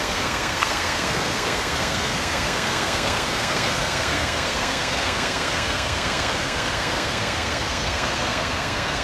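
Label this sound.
waterfall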